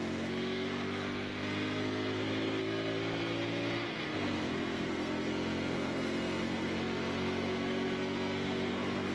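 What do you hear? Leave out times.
Honda Super Cub C125's single-cylinder engine pulling away.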